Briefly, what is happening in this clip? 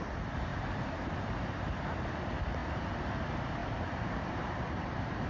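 Steady surf: small waves breaking and washing up onto a sand beach, with wind rumbling on the microphone.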